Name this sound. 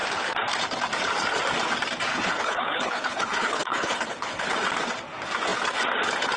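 well pulley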